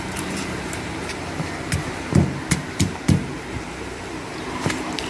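Pink glitter slime squeezed and poked by hand, giving a run of small wet pops and clicks as air pockets burst, four louder ones close together about two to three seconds in, over a low steady hum.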